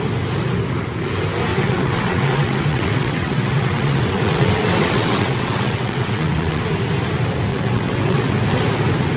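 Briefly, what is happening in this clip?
Many full-size demolition derby cars' engines running and revving hard at once, a dense, continuous engine noise.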